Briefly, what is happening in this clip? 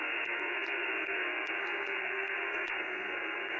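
Shortwave receiver's single-sideband audio on the 17-metre band.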